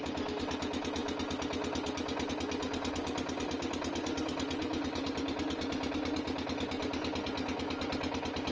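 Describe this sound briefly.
Motor boat engine running at a steady speed, a fast, even chugging that does not change.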